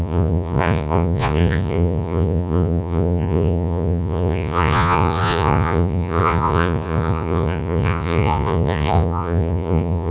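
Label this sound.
pouring water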